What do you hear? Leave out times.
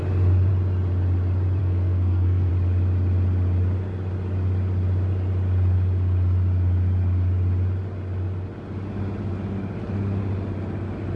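Cat C15 inline-six diesel of an International 9300 truck, heard from inside the cab as it drives along, a steady low drone.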